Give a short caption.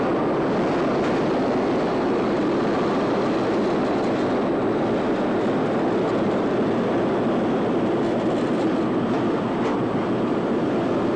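Steady engine and airflow noise inside the cabin of a propeller aircraft in flight, an even drone.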